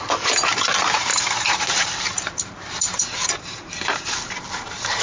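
Hands opening a cardboard box and taking out a chrome sink strainer: cardboard scraping and rustling with light metal clinks.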